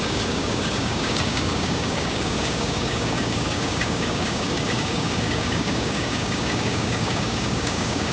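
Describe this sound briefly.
Combine harvester running steadily while its unloading auger pours wheat grain into a tractor trolley: an even, loud machine noise with a low hum.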